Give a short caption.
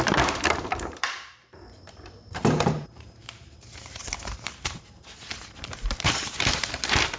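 Unpacking noise.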